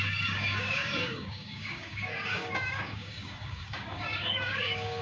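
Chickens clucking, with short calls coming in a cluster midway and again near the end.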